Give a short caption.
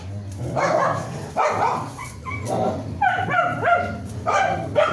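Newborn puppy crying.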